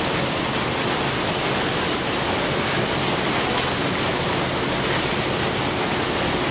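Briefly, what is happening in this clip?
Steady rushing noise with a low machinery hum underneath.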